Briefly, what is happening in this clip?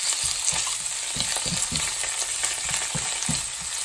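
Squid and green onion sizzling in oil in a nonstick frying pan, with a steady hiss.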